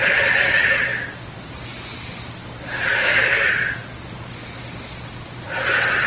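A woman's faint breathing: three audible breaths roughly three seconds apart, paced with slow hip lifts in a Pilates bridge.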